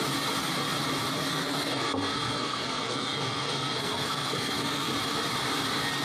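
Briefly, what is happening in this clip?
Sawmill vertical band saw running steadily, a continuous whirring hiss as it saws a rain tree log into planks. A few sharp knocks come from the sawn boards being handled.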